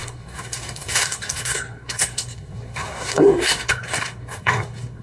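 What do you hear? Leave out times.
Metal clinks, taps and rattles of a Husqvarna FC350 dirt bike's rear axle and wheel hardware as the rear wheel is taken off.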